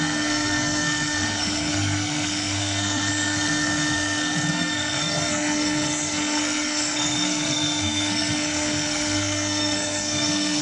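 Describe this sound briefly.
TigerTec CNC router's spindle running at speed, a steady whine over the rasp of its bit cutting an aluminium composite panel.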